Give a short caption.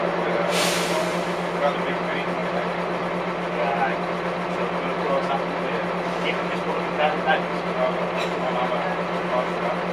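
Bus cabin noise with the engine's steady low drone.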